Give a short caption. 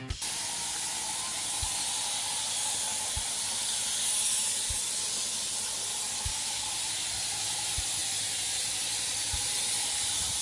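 Steady spraying hiss with a few short, soft low thumps scattered through it.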